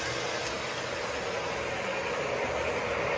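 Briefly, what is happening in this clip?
Model trains running on the layout's track: a steady rumble of wheels and motors.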